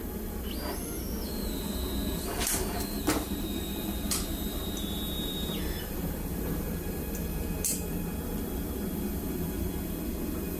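Onefinity CNC router's stepper motors jogging the axes: the router is raised and the gantry moves, a whine that glides up and holds in pitch over a low steady hum. A few sharp clicks and knocks from the dust shoe and wrench being handled.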